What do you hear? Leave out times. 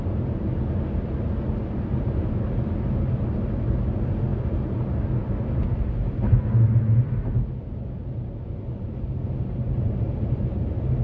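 Steady low rumble of a car's engine and tyres heard from inside the cabin while cruising at highway speed, with two brief louder swells along the way.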